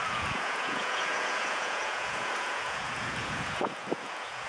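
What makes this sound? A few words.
vehicle engine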